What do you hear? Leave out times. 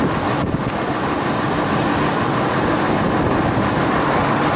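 Strong wind rushing over the microphone in a ground blizzard, mixed with traffic on snowy roads, a steady rush throughout.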